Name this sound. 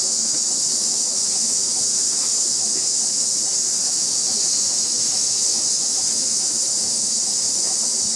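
insects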